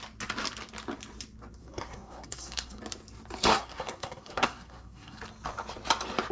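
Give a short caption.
Plastic packaging bag and cardboard box being handled and opened while a new part is unboxed.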